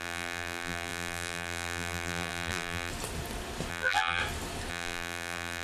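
A small dog gives one short, sharp bark about three and a half seconds in, a play bark while two small dogs romp together.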